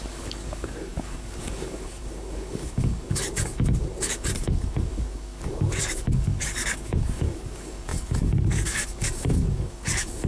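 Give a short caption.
Marker pen writing numbers by hand on a board: quick scratchy strokes and small taps, in irregular clusters with short pauses between them.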